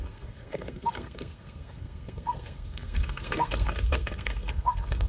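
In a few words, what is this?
parakeet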